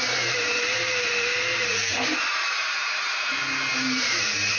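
Small corded rotary tool running at a steady whine while it drills a hole through a plastic tube, with one brief louder rasp about two seconds in.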